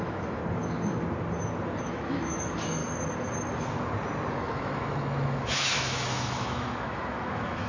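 City bus engine running close by over street traffic, then about six seconds in a loud hiss of the bus's air brakes lasting about a second.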